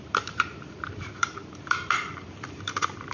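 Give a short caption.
Small plastic clicks and rattles as the battery cover is fitted back onto a toy train's plastic coal tender.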